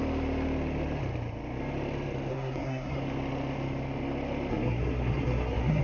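ATV engine running, its note easing down about a second in and picking up again, louder, about four and a half seconds in.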